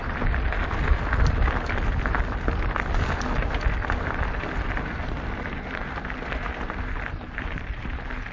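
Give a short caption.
Mountain bike tyres crackling over a rough gravel trail, with wind buffeting the camera microphone.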